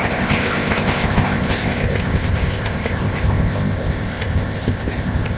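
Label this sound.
tractor engine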